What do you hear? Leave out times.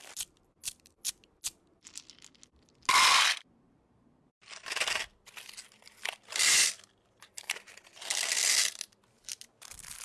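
Candy rattling out of boxes and bags into a divided plastic tray, with candy wrappers crinkling and tearing, in a series of short bursts.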